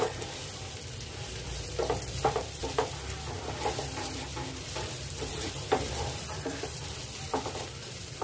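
Semolina, mashed potato and nuts stirred and roasted in ghee in a nonstick frying pan: a steady light sizzle, with a spatula scraping and tapping the pan at irregular moments. This is the dry-roasting stage of suji halwa, before the water goes in.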